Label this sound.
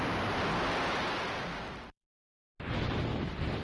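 wind noise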